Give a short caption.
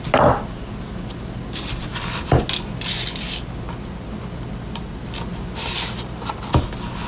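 Sharp clicks and knocks with soft rustling between, as 19-gauge craft wire is handled and fitted to a wooden sign.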